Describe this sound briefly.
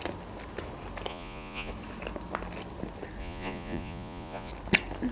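Close-up mouth sounds of chewing and biting chicken chops and broccoli: a run of small wet clicks.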